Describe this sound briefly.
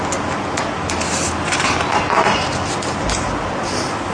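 Pages of a large art book being turned by hand: soft paper rustling and small crisp ticks.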